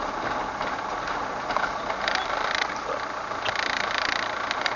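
A car being driven, with steady engine and tyre noise heard from inside the cabin and a few faint clicks in the middle.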